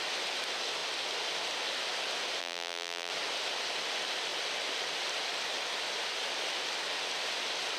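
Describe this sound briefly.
Mountain stream water rushing and splashing down a smooth rock chute, a natural water slide, heard up close as a loud, steady hiss-like roar.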